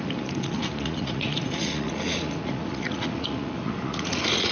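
Close-up chewing and biting of a mouthful of instant noodles with rice, with scattered small mouth clicks and a louder stretch near the end.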